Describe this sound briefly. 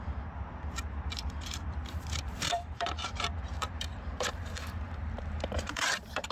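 Spade digging in wet clay soil around a buried rusty iron piece: the blade scrapes and knocks irregularly.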